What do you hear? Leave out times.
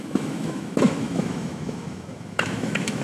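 Tennis ball hits: a few separate sharp knocks.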